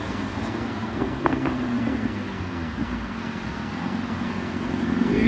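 Highway traffic passing steadily, with a motorcycle engine growing louder near the end as it rides in.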